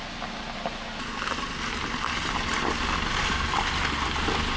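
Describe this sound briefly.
Car driving on a rough, wet mountain road: a low engine rumble under a crackling hiss of tyres and water.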